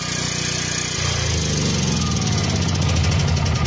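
Generator set's small engine running, steady at first, then about a second in its note turns rougher and pulsing.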